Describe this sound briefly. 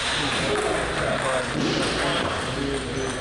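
Table tennis balls pinging off paddles and tabletops in rallies, short sharp hits coming irregularly throughout.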